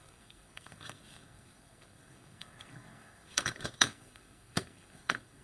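Die-cut cardstock pieces being handled and laid on a card: faint paper rustles, a quick cluster of sharp ticks a little under two-thirds of the way through, then two single ticks, over quiet room tone.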